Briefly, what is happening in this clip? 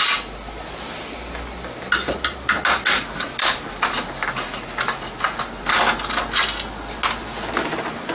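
Irregular clicks, taps and light metallic clinks of a screwdriver and small screws being worked out of the metal backlight chassis of an LCD panel.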